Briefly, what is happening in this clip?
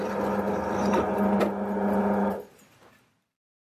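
Benchtop drill press running with a twist bit cutting into a stainless steel plate: a steady motor hum with scraping and clicking from the cut.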